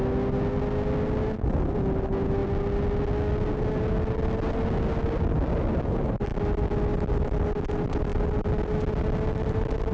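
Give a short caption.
Motorcycle engine pulling at highway speed under a heavy rush of wind, its steady drone slowly rising in pitch.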